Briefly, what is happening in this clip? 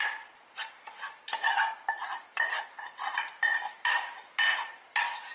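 Wooden spoon spreading thick béchamel sauce over chicken in a glass baking dish.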